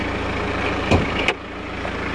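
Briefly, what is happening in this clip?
BMW X1 sDrive's engine idling steadily, with a few sharp knocks of handling along the way.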